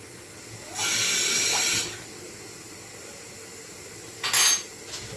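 Kitchen tap run briefly, water gushing for about a second, then a shorter, louder gush a few seconds later.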